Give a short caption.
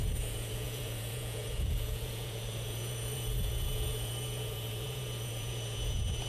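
Table saw and shop dust collector running with a steady hum, while the corners of a square wooden blank are crosscut on a sled to make an octagon.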